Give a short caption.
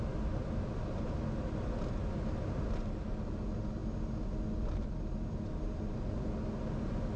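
Steady low rumble and hum of an airliner rolling along the runway after touchdown, heard inside the cockpit.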